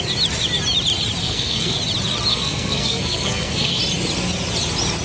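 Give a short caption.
A flock of young chicks peeping nonstop, many short, high, downward-sliding cheeps overlapping, over a steady low rumble.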